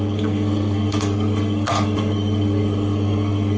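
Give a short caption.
A few keystrokes on the IBM 5150's Model F keyboard.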